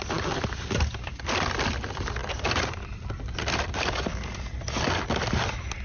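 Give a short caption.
Carded Hot Wheels cars being flipped through in a cardboard case: plastic blisters and card backs crinkling and rubbing, with irregular clacks as the cards knock together.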